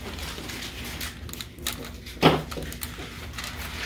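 Light rustling and crinkling of paper and a plastic glue-dot sheet being handled, with scattered small clicks and one louder short knock about two and a half seconds in.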